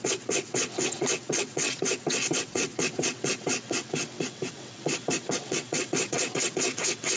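Black felt-tip marker scribbling quickly back and forth on paper, about five strokes a second, shading in a solid area. The strokes pause briefly about four and a half seconds in, then go on.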